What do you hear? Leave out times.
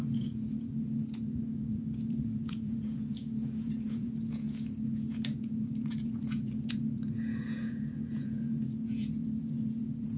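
Sterling silver charms clicking and clinking as they are handled and set into a velvet-lined jewelry tray.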